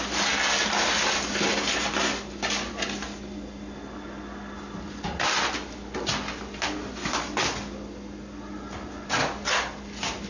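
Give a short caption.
A cat clawing, biting and pulling at a thin shower curtain: irregular bursts of rustling and tearing.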